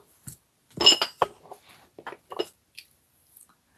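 A few light clicks and knocks of small objects being handled on a desk, with one small clink about a second in.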